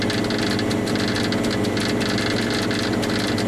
A. Juozapavičiaus pr., Kaunas, Lithuania - Old air conditioning unit
An old air conditioning unit, recorded with ZOOM H5.